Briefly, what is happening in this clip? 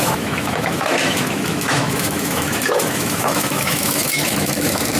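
Busy noodle-shop kitchen at work: a steady rushing noise with frequent clatter and knocks of pots, utensils and dishes.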